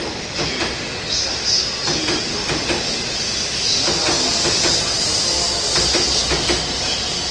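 E7/W7 series Shinkansen train running past at low speed and picking up speed, with a steady rumble and hiss and repeated sharp clicks from its wheels.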